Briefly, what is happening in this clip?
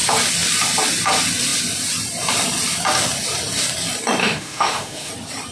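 Chopped coconut, ginger and black peppercorns sizzling in ghee in a nonstick kadai, being stirred with a slotted metal spatula that scrapes and taps against the pan every so often.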